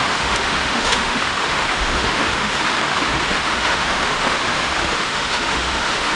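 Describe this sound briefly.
Heavy rain falling steadily, a dense even hiss, heard from under an umbrella.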